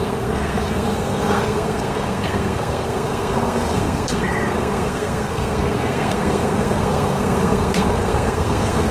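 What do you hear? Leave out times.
Honey bees from an open hive buzzing in a steady, dense hum, with a few sharp clicks along the way.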